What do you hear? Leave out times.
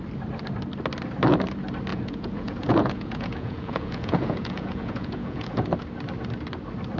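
Inside a Mercedes car in heavy rain: the engine runs steadily under a hiss of rain and tyres in standing water.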